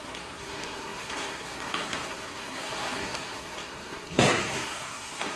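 Footsteps of several people walking quickly along a hard hospital corridor floor over a steady hiss. About three-quarters of the way through comes a sudden loud rush of noise that fades over about half a second.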